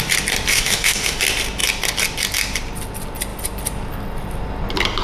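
Hand-twisted salt grinder grinding salt crystals: a rapid run of sharp gritty clicks, several a second. The clicks die away about two and a half seconds in and start again near the end.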